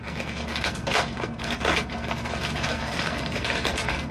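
Packaging being handled and opened: irregular crinkling and rustling with a few sharp clicks and snaps.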